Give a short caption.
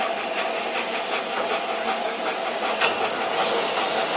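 SECR P class tank steam locomotive hissing steam as it draws its carriages slowly in, with a fast rhythmic pulsing, growing louder as it approaches.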